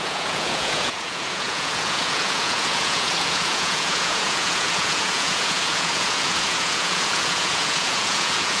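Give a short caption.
Stream water rushing and splashing steadily over rock in a small waterfall close to the microphone.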